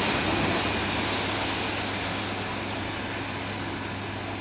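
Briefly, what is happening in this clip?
Passenger train that has just passed underneath running away along the line, its rumble fading steadily, over a steady low hum.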